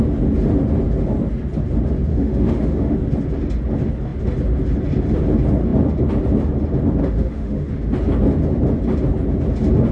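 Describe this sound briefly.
Passenger train running along the line, heard from inside the carriage: a steady low rumble of wheels on the rails, with some clatter over the track.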